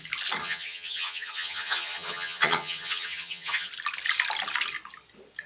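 Water running from a bathroom sink tap with hands rubbing and splashing under the stream as they are washed. The running water stops about four and a half seconds in.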